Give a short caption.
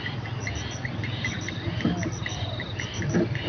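Steady chorus of insects and wild birds.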